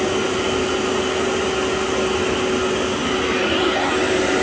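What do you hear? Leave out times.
Vax OnePWR cordless carpet cleaner's suction motor running steadily with a constant whine while extracting liquid from carpet.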